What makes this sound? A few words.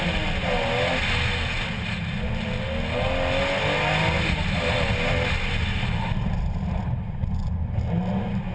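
car engine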